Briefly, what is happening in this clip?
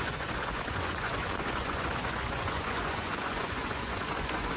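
Heavy rain falling steadily, an even hiss throughout.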